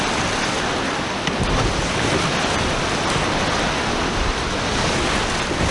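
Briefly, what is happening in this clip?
River rapids rushing and splashing around a canoe's bow, a steady loud roar of whitewater, with wind buffeting the microphone.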